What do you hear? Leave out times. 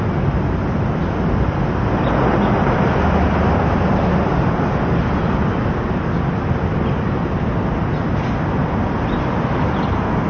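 Outdoor town-centre ambience.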